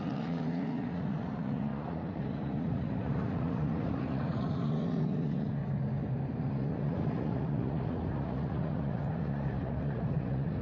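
Several super late model stock cars' V8 engines running together on the track. The drone is steady, held at an even pitch with no sharp revving.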